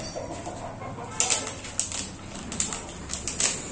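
Thin plastic parts pouch crinkling and crackling in the hands as it is opened, in short irregular bursts that grow busier after about a second and a half.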